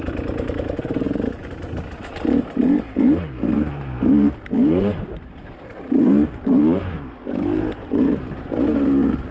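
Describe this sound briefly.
Dirt bike engine revving up and easing off as it is ridden.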